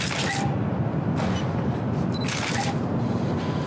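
Medium-format camera shutter firing twice, a couple of seconds apart, each release a short crisp click-and-whir.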